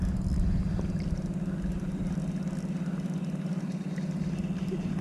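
A steady low motor hum at constant pitch, with faint water sounds.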